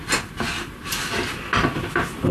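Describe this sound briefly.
A metal spoon clinking against a glass mixing bowl as the bowl is handled.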